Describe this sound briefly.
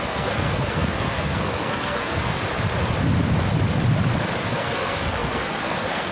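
Shallow mountain stream rushing over rocks and riffles, a steady hiss of running water.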